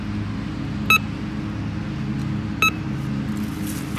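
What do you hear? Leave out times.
Metal detector giving six short, high beeps as the search coil is swept over a freshly dug hole, over a steady low hum.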